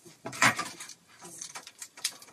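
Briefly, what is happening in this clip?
Handling noises from hair and a curling iron being worked.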